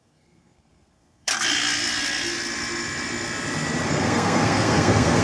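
Heat pump outdoor unit kicking on: its compressor and condenser fan start suddenly about one and a half seconds in and run with a loud, steady whir that grows a little louder toward the end.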